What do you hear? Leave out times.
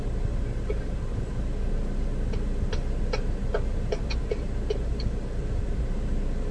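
Steady low rumble inside a stationary car's cabin, from the idling engine and the ventilation fan, with a few faint scattered ticks.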